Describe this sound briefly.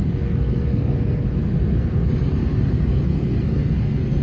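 Airbus A330-200 cabin noise on the descent to landing, heard from a window seat beside the wing engine: a loud, steady deep rumble of engine and airflow.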